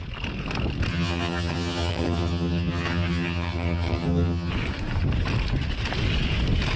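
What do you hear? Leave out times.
Mountain bike riding fast down a muddy dirt trail: wind rushing over the microphone, tyres rolling over wet dirt, and the bike rattling over bumps.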